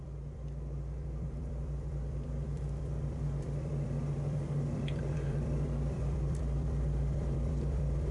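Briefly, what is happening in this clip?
Steady low hum that slowly swells and drops abruptly a few times, with a handful of faint clicks from a steel pick working the pins of a pin-tumbler challenge lock under tension.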